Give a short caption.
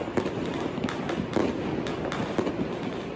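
Many fireworks and firecrackers going off at once: a dense, continuous crackling with frequent sharp bangs at irregular intervals.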